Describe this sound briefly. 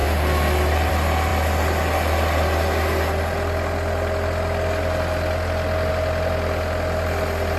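Bobcat S185 skid steer's diesel engine running steadily while it carries a heavy beam on its forks.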